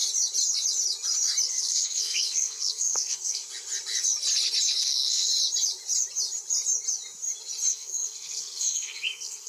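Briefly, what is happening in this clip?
Baya weavers chattering: a dense run of quick, high notes.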